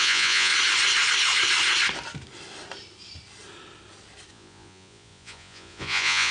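Wet-and-dry sandpaper rubbing quickly back and forth on an Arvin 450-TL radio's Bakelite case to sand out a scratch, a steady scratching rasp. It stops about two seconds in, leaving only a few light clicks, and starts again near the end.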